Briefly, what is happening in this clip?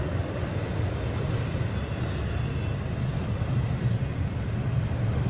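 Double-stack intermodal well cars loaded with containers rolling past on the rails.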